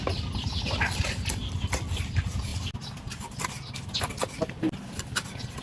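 Kitchen knife chopping through an eel on a wooden chopping board, with many short, irregular knocks of the blade against the wood.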